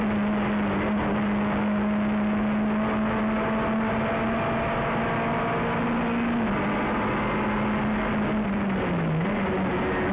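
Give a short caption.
Renault Clio III Cup race car's 2.0-litre four-cylinder engine heard from inside the cabin, running hard at high, nearly steady revs. Its pitch dips briefly several times and climbs back.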